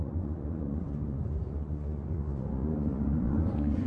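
Low, steady rumble of wind buffeting the microphone of a handheld camera outdoors, faintly rising toward the end.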